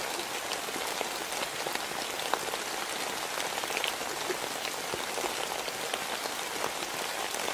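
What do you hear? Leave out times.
Steady rain falling: an even hiss with many small drop ticks through it.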